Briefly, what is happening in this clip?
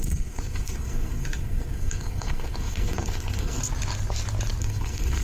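Close-miked eating of a strawberry cream cake: soft chewing and mouth sounds, with small clicks and scrapes of a metal spoon on the dish, picked up by a lapel microphone.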